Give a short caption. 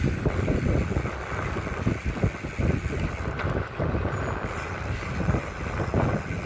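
Wind buffeting the microphone while riding a bicycle along a paved road: an uneven rush with irregular low gusts and thumps.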